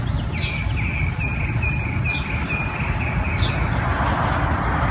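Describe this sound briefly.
Small birds chirping throughout, short quick notes repeated in runs, over a steady low outdoor rumble.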